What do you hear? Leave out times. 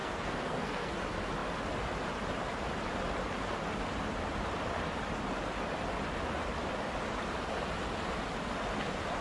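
Mountain stream rushing steadily over rocks and through small cascades.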